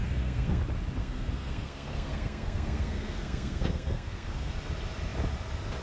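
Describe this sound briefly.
Wind buffeting the microphone in a loud, uneven rumble, over the steady noise of a parked airliner's engines.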